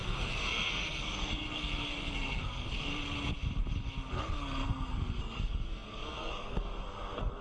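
Yamaha DT two-stroke race motorcycle engine running hard at high revs, heard from an onboard camera with heavy wind rush. The engine note wavers and dips about halfway through, then climbs again.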